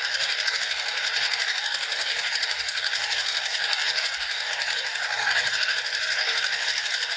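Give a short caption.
Small engine of a screw-type cone log splitter running steadily with a rapid, even chugging.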